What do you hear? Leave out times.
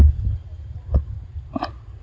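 A string of about ten sharp, separate clicks and crackles.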